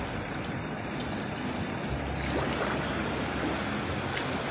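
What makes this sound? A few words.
seawater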